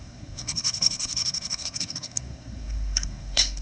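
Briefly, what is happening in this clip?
Marker nibs scratching across paper in spells of short colouring strokes, broken by sharp clicks and rustling as the plastic markers and their caps are handled.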